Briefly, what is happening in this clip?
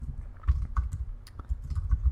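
Typing on a computer keyboard: a faint, continuous run of quick, irregular key clicks.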